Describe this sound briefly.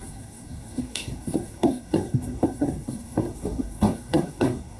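Silicone spatula stirring thick chocolate ganache in a stainless steel bowl.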